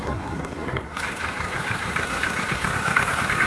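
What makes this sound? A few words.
diesel locomotive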